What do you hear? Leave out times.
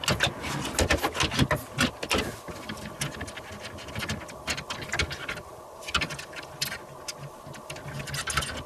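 Scattered light clicks and knocks as a 360 mm water-cooling radiator is handled and test-fitted against the top of a metal PC case.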